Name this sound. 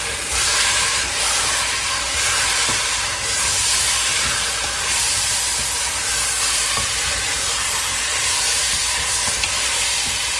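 frying food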